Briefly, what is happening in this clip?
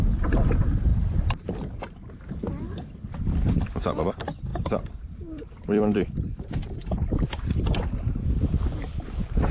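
Wind buffeting the microphone, a loud low rumble, with scattered small knocks from handling in the kayak.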